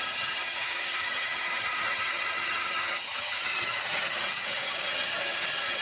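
Natural stone mortar blank (cobek) turning on a belt-driven electric lathe while a long hand-held steel bar scrapes it to shape. The steady scraping and grinding runs without a break.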